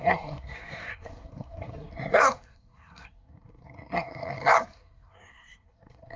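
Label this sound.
dog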